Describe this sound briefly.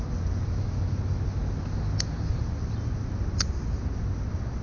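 Steady low outdoor rumble, like wind and distant traffic.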